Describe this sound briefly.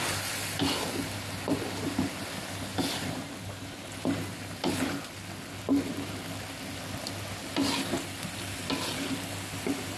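Long beans and tempeh sizzling in an aluminium wok while a wooden spatula stirs them, scraping and knocking against the pan many times.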